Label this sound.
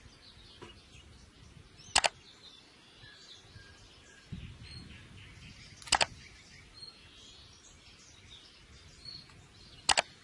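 bird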